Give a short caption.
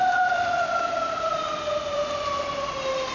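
Emergency vehicle siren wailing: each cycle rises quickly.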